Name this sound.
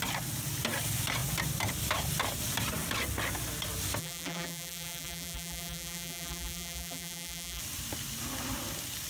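stir-frying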